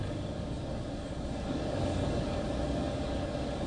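Steady low hum with an even hiss over it, without any distinct events.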